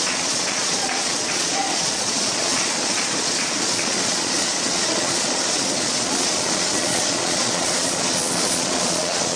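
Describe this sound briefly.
Zangs 117 Schiffli embroidery machine running on a newly installed Indian-made servo drive: a loud, steady mechanical clatter.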